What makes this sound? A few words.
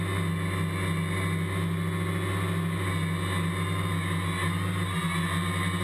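quadcopter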